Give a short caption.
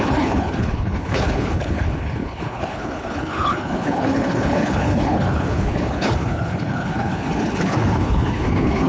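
Peterbilt 320 automated side-loader garbage truck working its lift arm: the engine revs and the hydraulics whine, rising and falling in pitch, with a few sharp knocks of the cart and arm.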